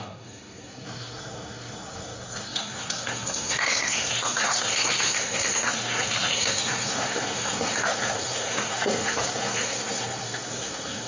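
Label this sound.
frying food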